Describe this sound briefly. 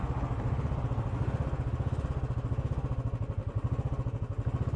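Motorcycle engine running as the bike is ridden.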